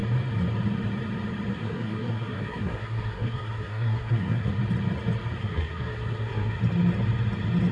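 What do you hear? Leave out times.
Voron 3D printer running mid-print: a steady mechanical hum of its stepper motors and cooling fans, with a low drone that keeps shifting in level as the print head makes short moves.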